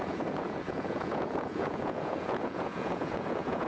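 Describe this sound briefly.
Belarus tractor's diesel engine running steadily as it drives across the field, with heavy wind noise buffeting the microphone.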